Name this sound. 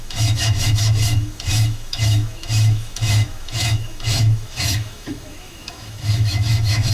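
file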